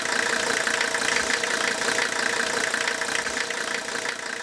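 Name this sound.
diesel engine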